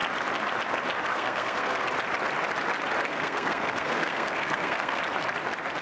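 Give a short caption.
Audience applauding, dense and steady.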